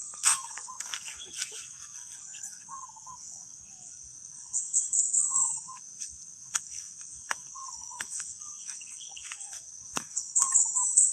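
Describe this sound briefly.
Outdoor ambience of insects and birds: a continuous high-pitched insect drone under scattered bird calls.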